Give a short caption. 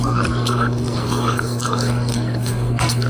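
A running wall oven's steady low hum, with scattered faint clicks and crackles over it.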